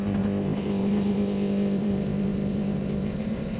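ACA espresso machine's pump running with a loud, steady buzzing hum, as it pushes water through the group head into a bowl; the machine is working normally again after repair.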